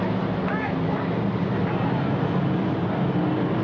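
Dirt modified race cars' V8 engines running steadily as the cars circle a dirt oval, with faint voices in the background.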